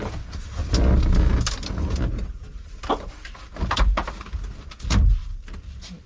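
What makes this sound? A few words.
car seat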